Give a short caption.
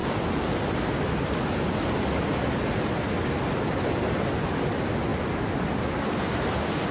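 Sea surf washing onto the beach.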